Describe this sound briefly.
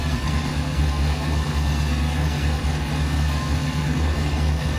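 A 1976 Chevrolet K10's 350 small-block V8 idling.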